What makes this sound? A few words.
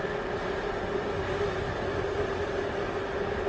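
rail maintenance vehicle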